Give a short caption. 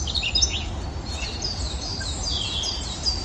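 Small songbirds singing throughout, in quick runs of short repeated high notes with overlapping calls, over a steady low background rumble.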